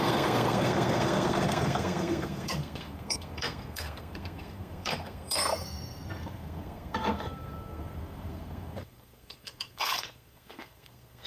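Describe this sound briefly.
Homemade belt-driven metal lathe running steadily, turning an aluminium bar between centers as the cutting tool takes a cut.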